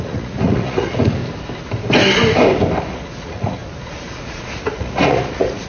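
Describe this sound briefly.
Clip-on lapel microphone being handled and clipped onto clothing: irregular rustling, bumps and knocks.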